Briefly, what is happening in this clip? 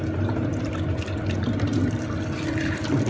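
A quick, dense run of small clicks and scrapes.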